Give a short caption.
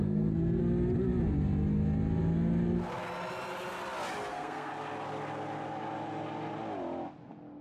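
Race car engine at full throttle down a drag strip, its pitch climbing through the gears and dropping sharply at each shift.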